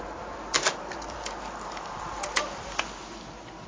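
Light handling clicks and taps over a faint steady hiss: a couple about a second in, a pair around two and a half seconds, and one just before the end, as the camera is moved and the billhooks are handled.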